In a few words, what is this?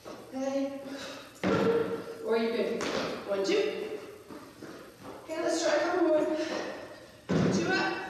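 footsteps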